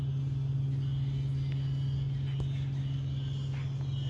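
A truck's diesel engine idling with a steady, unchanging low hum.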